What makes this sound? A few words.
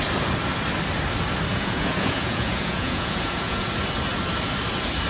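CNC router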